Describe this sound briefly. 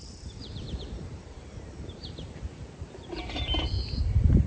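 Small birds chirping in short repeated trills.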